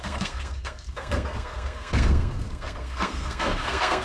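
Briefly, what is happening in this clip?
Water pouring from a plastic watering can onto potted plants, splashing on the leaves and soil on and off.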